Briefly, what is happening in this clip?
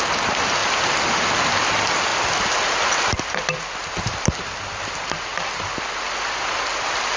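Steady rain falling in a storm, an even hiss throughout.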